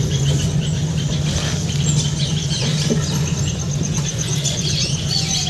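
Forest insects trilling steadily in a high, fast, even pulse, with scattered short bird chirps. A low steady hum runs underneath.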